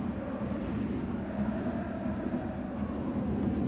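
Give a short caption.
Football crowd chanting in a stadium: many voices singing together in a sustained, wavering chant.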